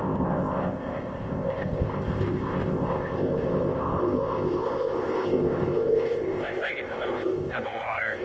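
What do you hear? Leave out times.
Unlimited hydroplane's turbine engine running at speed.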